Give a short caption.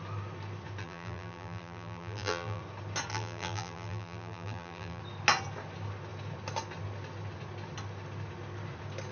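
A utensil clinking and scraping against a perforated steel steamer plate as leaf-wrapped steamed prawn parcels are turned over: several separate sharp clinks.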